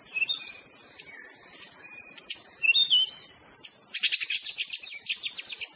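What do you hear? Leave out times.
White-rumped shama (murai batu) singing: loud whistled phrases that glide up and down, broken by rapid rattling trills.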